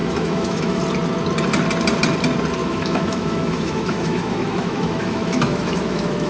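Tempura-battered garfish deep-frying in hot oil: a steady sizzle with scattered sharp crackles, busiest about two seconds in.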